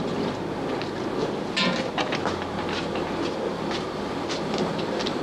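Industrial laundry machines running: a steady mechanical noise, with a sharp knock about one and a half seconds in and several lighter knocks after it.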